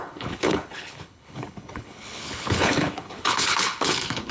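Plastic toys clattering and knocking as they are handled, in clusters of clicks, with a short squeak near the start.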